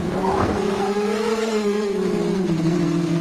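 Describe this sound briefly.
A QAV carbon-fibre racing quadcopter's electric motors and propellers whining in flight, heard from its onboard camera.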